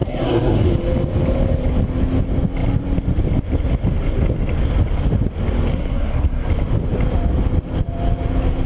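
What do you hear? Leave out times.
Cabin sound of a 2013 Hyundai Genesis Coupe 3.8 R-spec's 3.8-litre V6 being driven hard on a race track, under heavy road and tyre rumble.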